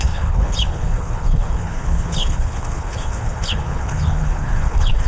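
Songbirds at a feeder calling: short, high, sharp notes that slide downward, one every second or so, over a low rumble of road traffic.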